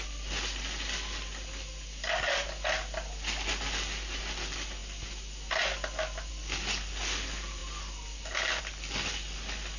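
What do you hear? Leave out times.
Handfuls of cashew nuts dropping into a glass jar, each giving a short rattle and clink against the glass, with a plastic bag crinkling as it is handled.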